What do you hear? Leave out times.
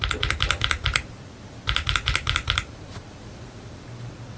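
Akko Lavender Purple tactile mechanical key switches being pressed in quick runs of keystrokes, with the clack kept low in pitch and on the quiet side.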